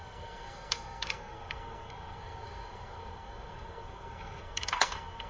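Light clicks and taps from handling the centrifuge kit's plastic tubing and fittings: a few single ticks about a second in, then a short cluster of clicks a little after five seconds, over a steady faint hum.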